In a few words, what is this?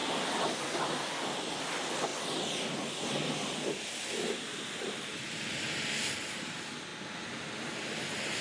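pressure washer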